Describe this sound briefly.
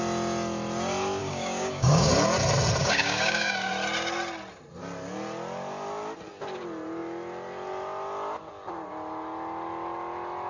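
Chevrolet Camaro's engine held at raised revs on the drag strip's start line.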